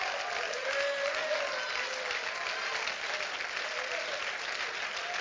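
Church congregation applauding, with voices calling out over the clapping.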